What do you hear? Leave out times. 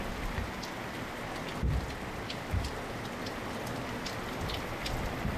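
Steady rain falling on a surface, with many small sharp drop taps and a few low thuds.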